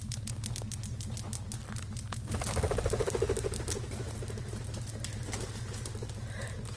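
Footsteps crunching and crackling through dry grass and twigs in a rapid run of small clicks, then a louder brief fluttering rush about two and a half seconds in.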